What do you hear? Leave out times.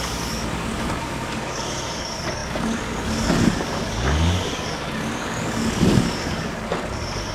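Modified off-road 4x4 engine idling.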